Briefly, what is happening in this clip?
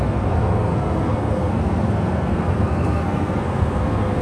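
Boeing 777-300ER jet aircraft noise, a loud, steady, even rush weighted to the low end.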